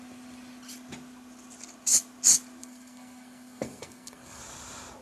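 Small handling noises of plastic model parts being pressed and glued by hand: a click just after the start, two short rustles in quick succession near the middle, and a tap a little later, over a steady low hum.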